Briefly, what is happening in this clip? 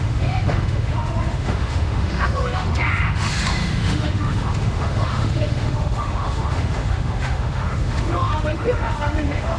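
Busy market street ambience: scattered chatter of vendors and shoppers over a steady low rumble of motorbike engines running in the lane.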